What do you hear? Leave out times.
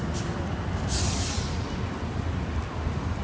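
City street traffic.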